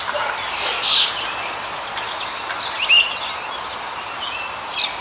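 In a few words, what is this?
bird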